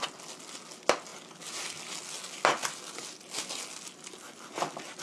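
Kitchen knife slicing raw chicken on a plastic cutting board, with three sharp knocks of the blade on the board a second or two apart, over the crinkling of a plastic food-prep glove.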